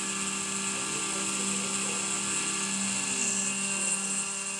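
Desktop CNC milling machine (model 7073) with its spindle running and the cutter milling aluminium: a steady, even machining whine with a cutting hiss.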